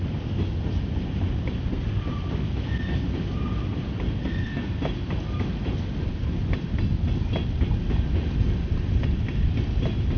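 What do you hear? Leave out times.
Empty covered hopper cars of a grain train rolling past: a steady low rumble with the clickety-clack of wheels over rail joints.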